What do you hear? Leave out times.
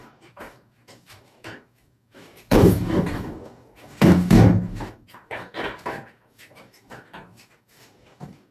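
Punches and kicks landing on a hanging heavy bag.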